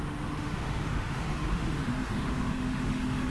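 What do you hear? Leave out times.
Lexus IS200's 1G-FE 2.0-litre straight-six heard from inside the cabin while driving.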